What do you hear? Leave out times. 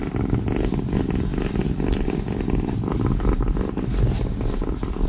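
Kitten purring steadily, close up, as it is stroked by hand.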